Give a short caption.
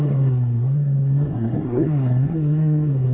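A 2018 Sea-Doo RXP-X 300 personal watercraft at speed: its supercharged three-cylinder Rotax engine, fitted with a Riva Racing Stage 2 kit and free-flow exhaust. The revs rise and fall again and again, with a thin high whine that follows the engine note.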